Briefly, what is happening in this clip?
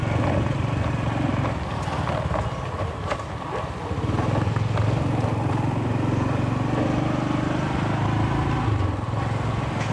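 Scooter engine running while riding, its sound swelling and easing several times, with a few knocks from the bumpy road.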